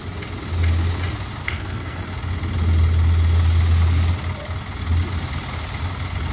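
Dump truck engine running while its tipped bed unloads sand, a deep drone that swells and eases several times.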